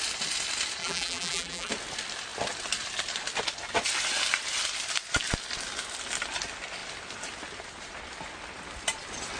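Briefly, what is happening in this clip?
Gyoza dumplings frying in a lidded pan on a butane camp stove: a steady, loud sizzle with small spitting pops, broken by a few short cuts.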